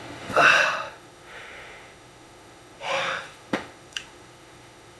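A man's short, sharp breaths through the nose and mouth, three of them, the first about half a second in and the loudest. A sharp click follows just before four seconds, then a smaller one.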